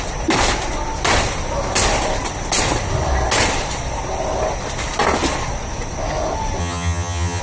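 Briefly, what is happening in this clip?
Blade hacking at tree branches.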